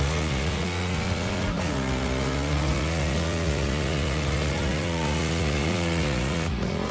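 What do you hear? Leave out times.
Honda CBX 250 Twister single-cylinder engine, fitted with a larger F800 piston, held at high revs while its rear tyre spins in a burnout.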